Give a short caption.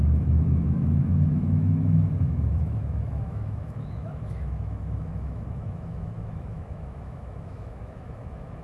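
Steady low rumble of outdoor city noise.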